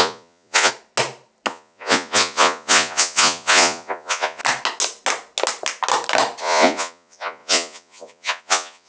Sound effects > Objects / House appliances
Drink, Bottle, Plastic, Click, Close
Recorded with a Tascam DR-05X. Thank you!
Bottle, Clicks, Plastic